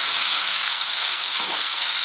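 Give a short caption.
Sliced bitter gourd sizzling as it stir-fries in a pot of hot oil, with a steady hiss.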